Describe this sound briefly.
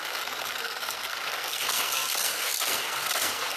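Battery-powered booster motors of a Hot Wheels figure-eight crash track set whirring steadily.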